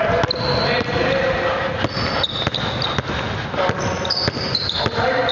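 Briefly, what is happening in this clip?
Basketball dribbling and bouncing on an indoor gym floor, sharp repeated bounces echoing in the hall, mixed with players' voices and calls.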